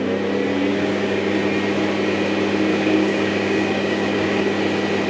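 Tornado Max manicure dust collector's fan motor, just switched on, finishing its spin-up in the first moment and then running at full speed with a steady hum. It has a medium noise level, quiet enough to talk over.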